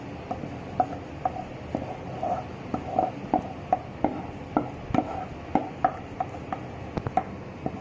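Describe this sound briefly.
Wooden spatula scraping and knocking against a metal kadhai and steel plate as thick mango pulp is pushed out of the pan: a string of short scrapes and knocks.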